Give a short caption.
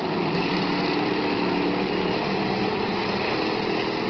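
Several demolition derby cars' engines running and revving at once, a loud, steady din whose pitch drifts up and down as the cars push against each other.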